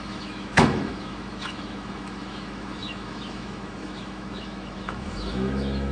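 A car door shuts with a single sharp knock about half a second in, with faint bird chirps behind it. Near the end a car engine hum grows louder.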